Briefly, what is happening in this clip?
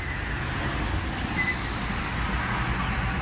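Distant road traffic.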